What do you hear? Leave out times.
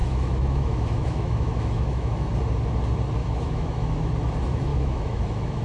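Citybus bus heard from inside while under way: the engine's drone rises and falls as it speeds up and slows, over the steady noise of loud air conditioning, with a few brief rattles and clicks.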